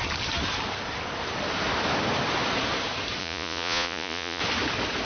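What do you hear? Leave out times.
Small waves breaking and washing up on a sandy beach, with wind buffeting the microphone and splashing as a dog runs through the shallows.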